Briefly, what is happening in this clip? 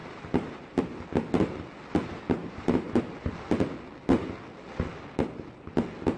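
Aerial fireworks bursting in a rapid, continuous barrage that starts suddenly.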